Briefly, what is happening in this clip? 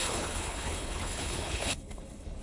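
Wind rumbling on the microphone.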